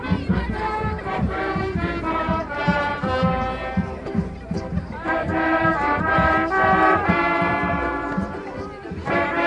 Carneval, masopust
Masopust celebration with sheep flock